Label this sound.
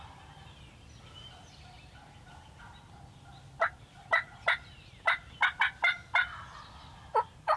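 turkey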